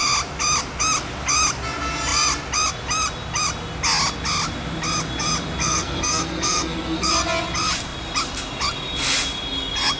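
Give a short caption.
A trapped rat squeaking in distress inside a metal cage trap.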